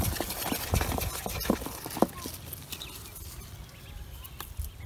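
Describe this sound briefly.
Rustling and scraping of hands handling Pekin ducklings in a cardboard box and against dry earth.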